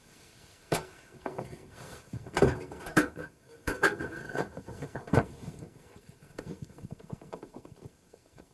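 Metal dishwasher base panel being fitted under the door: a string of sharp knocks and clicks with some scraping as it is handled and pushed into place, fading to a few faint taps.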